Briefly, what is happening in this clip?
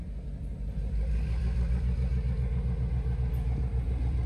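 Passenger coaches rolling past, their wheels clicking over the rail joints.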